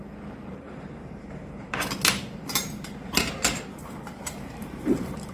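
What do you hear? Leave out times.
Capsules clicking and sliding across a metal tray and pouring into an amber glass bottle.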